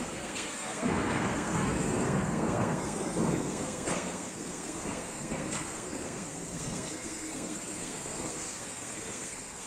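Heavy wind-driven rain pouring steadily, with a louder low rumble that swells between about a half and three and a half seconds in.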